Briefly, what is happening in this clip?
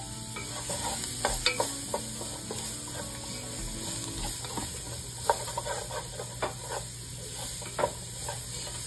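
Diced onion, garlic and ginger sizzling in oil in a nonstick pot, stirred with a wooden spatula that taps and scrapes against the pan again and again at an uneven pace.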